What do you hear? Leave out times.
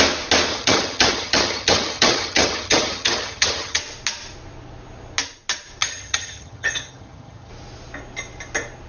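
Steel hammer striking a punch set in a TH400 transmission's pump assembly, driving a bushing.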